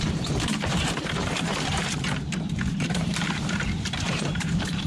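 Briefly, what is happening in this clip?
Irregular splashing and clicking as hands work through shallow marsh water and mud gathering snails, over a steady low hum.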